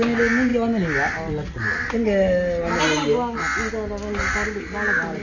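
Several people talking together, with a bird calling in short repeated calls over the voices.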